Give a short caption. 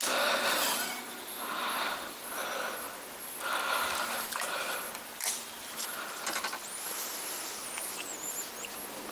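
Fishing tackle being handled: scattered clicks and light metallic rattles.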